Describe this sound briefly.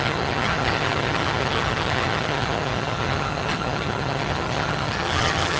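Diesel locomotive running steadily while freight cars roll past on the next track, with a faint steady whine and occasional clicks from the wheels.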